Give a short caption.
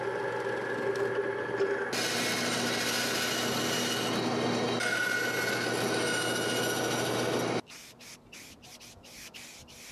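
Drill press motor running steadily.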